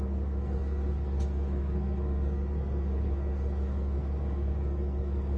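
Cummins L9 diesel engine of a 2022 Nova Bus LFS city bus, heard from inside the cabin, running with a steady low drone at an unchanging pitch.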